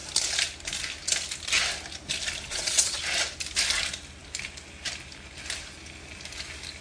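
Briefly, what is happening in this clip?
Cooked lala clam shells clattering against each other and the wok as they are tossed and stirred with a spatula.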